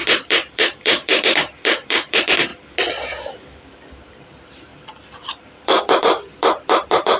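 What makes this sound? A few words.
plastic toy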